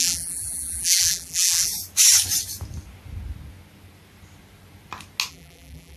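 Hobby servos of a six-legged hexapod robot whirring in four short bursts as its body shifts, then two quick clicks near the end, as a button on a Sony game controller is pressed.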